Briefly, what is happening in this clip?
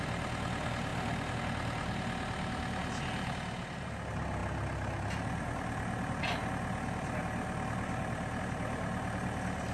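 Bobcat mini excavator's diesel engine running steadily under load while it drags a steel I-beam out on a chain.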